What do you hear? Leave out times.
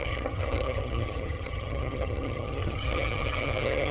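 Mountain bike ridden over a rough dirt singletrack, heard through a handlebar-mounted action camera: a steady rumble and rattle of the bike and tyres on the trail, with wind on the microphone and a few sharp knocks from bumps.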